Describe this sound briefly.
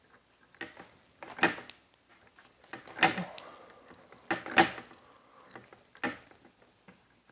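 Hands working insulated wires and plastic twist-on wire connectors inside a plastic electrical box.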